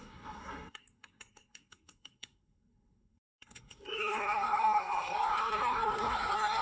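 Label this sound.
puppy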